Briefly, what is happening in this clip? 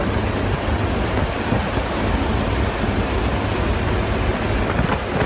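Loud, steady rush of wind and aircraft engine noise heard from the open rear cargo ramp of a military transport aircraft in flight.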